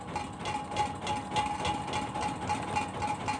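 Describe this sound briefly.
Fishing boat's engine idling steadily, with a rapid, even chugging and a steady hum.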